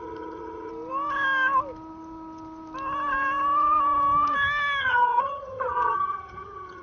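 Two cats, a calico and a tortoiseshell, yowling at each other in a fight standoff: long, low, wavering caterwauls that swell into louder, higher wails about a second in and again from about three seconds to nearly six.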